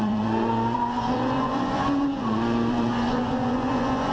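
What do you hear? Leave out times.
Rally car's engine heard from inside the cockpit, pulling hard with the revs climbing and dropping back at each upshift.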